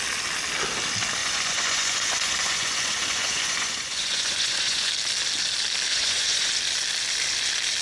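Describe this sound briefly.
Cabbage rolls frying in bacon fat and clarified butter in an enamelled cast-iron pot.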